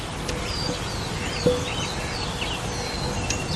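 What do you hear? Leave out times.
Several songbirds singing and chirping, with many short high calls and trills overlapping.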